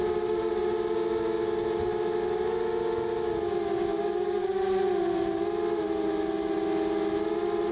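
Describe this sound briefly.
FPV racing quadcopter's four brushless motors (T-Motor 2000Kv, 5045 bullnose props) heard from the onboard camera: a loud, steady, multi-toned buzzing whine.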